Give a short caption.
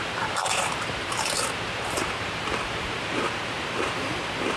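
Paqui One Chip Challenge tortilla chip being bitten and chewed.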